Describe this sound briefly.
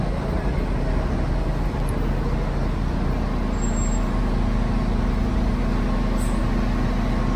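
Steady city traffic rumble under elevated train tracks on a wet street, with a city bus's engine idling alongside.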